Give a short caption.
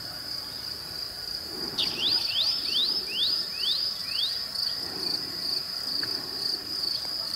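Crickets chirring steadily in a high, unbroken band.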